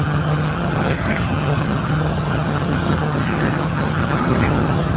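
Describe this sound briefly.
Loud, steady street traffic noise with indistinct voices mixed in.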